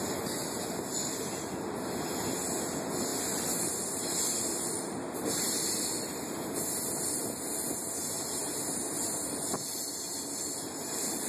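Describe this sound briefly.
Passenger train running along the track, heard from inside the car: a steady rumble and rushing noise of wheels on the rails and air moving past the car.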